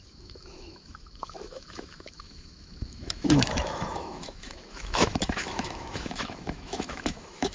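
A freshly landed catfish flopping on a grassy, muddy bank: a run of slaps, thuds and rustles starting about three seconds in, with a short low falling grunt near the start of the flopping.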